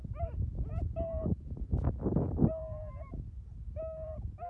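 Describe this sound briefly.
Beagle hounds baying in short, repeated calls, several voices overlapping at times, as the pack gives tongue while working a scent through the brush.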